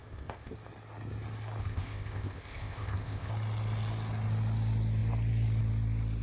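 A car driving past on a snow-covered road: a steady engine hum and tyre noise on snow, growing louder from about a second in. Footsteps crunch in snow near the start.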